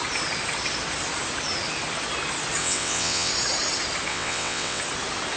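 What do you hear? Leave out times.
Forest ambience.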